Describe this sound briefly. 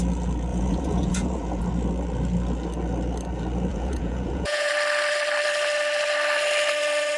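Kitchen garbage disposal running with water flowing through it, a steady low motor hum with churning water, while the foaming cleaner tablet is flushed through.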